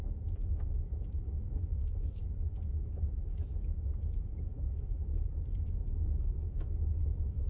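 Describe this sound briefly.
A vehicle being driven, with a steady low rumble of engine and road noise. Scattered small ticks and knocks run through it.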